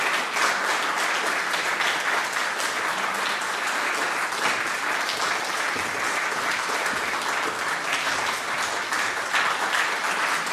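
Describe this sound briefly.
Audience applauding.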